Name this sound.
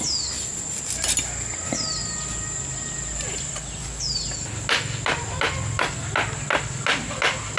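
knocking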